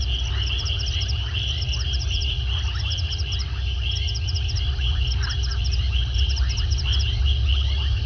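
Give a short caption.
Night insect chorus: crickets trilling continuously.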